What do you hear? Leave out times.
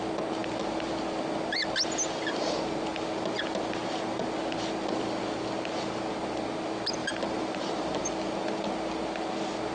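Light scattered clicks and taps of a pen stylus on a drawing screen as a circuit diagram is sketched.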